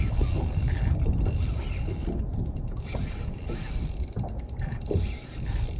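Spinning reel being cranked, its gears ticking and whirring in several short spells.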